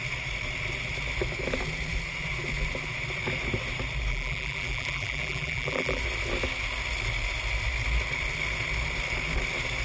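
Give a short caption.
Drift trike rolling fast downhill on asphalt: a steady rush of wind and low wheel rumble.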